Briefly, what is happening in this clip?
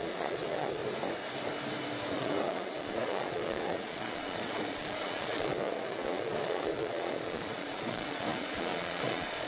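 Electric hand mixer running steadily.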